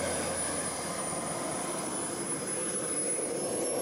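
Scale radio-controlled Pilatus PC-21 model's engine running as it taxis, a steady high whine over the propeller's noise.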